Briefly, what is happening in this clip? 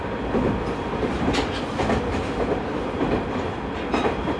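JR East 209 series 2100-subseries electric train running, heard from inside the car.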